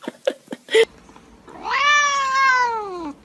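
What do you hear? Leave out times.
Domestic cat meowing loudly: four long, arching meows.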